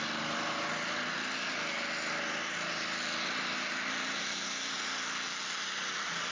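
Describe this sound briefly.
Modified pulling tractor at full throttle, its engine running hard and loud under load while dragging the weight sled.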